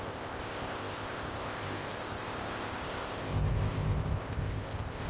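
Strong, gusty winter northwest wind blowing across an open snowy hilltop: a steady rush with a low rumble of wind buffeting the microphone, the gusts growing stronger about three and a half seconds in.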